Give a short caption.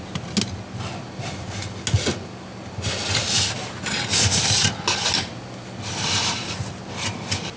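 Handling of a folding sheet-metal camp stove and a braided metal gas hose: scattered light clinks, taps and rubbing scrapes as the panels are fitted and the hose is fed through.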